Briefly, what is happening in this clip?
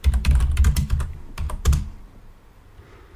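Computer keyboard typing.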